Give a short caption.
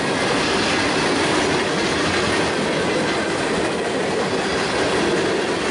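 Freight train's cars rolling past, steel wheels on rail making a steady, loud rumble.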